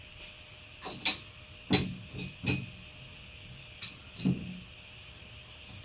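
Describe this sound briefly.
Light metallic clicks of an Allen key turning the set screw in the hub of a drum sander's height-adjustment handwheel: half a dozen separate ticks at irregular intervals.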